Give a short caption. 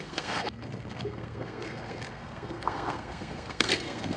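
Close handling noise from holding up a freshly landed flounder in a fish lip grip: rustling over a steady hiss.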